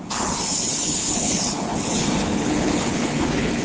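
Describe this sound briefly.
WAG9 electric locomotive hauling a passenger train through a station without stopping.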